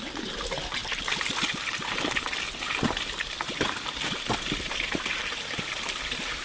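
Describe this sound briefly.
Water running and trickling steadily, with scattered small knocks and splashes.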